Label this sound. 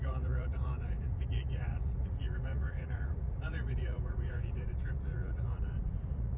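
car interior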